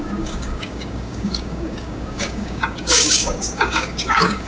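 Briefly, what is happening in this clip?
Gloved hands handling bundles of power-supply cables and PCIe power plugs at a graphics card: scattered plastic clicks, taps and rustling.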